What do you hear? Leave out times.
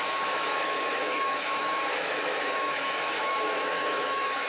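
Handheld hair dryer running steadily while blow-drying hair: an even rush of air with a steady high whine from the motor.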